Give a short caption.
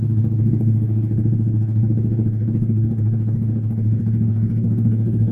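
Yamaha Sniper 155R's single-cylinder four-stroke engine idling steadily through an SC Project carbon slip-on exhaust, an even exhaust note with no revving.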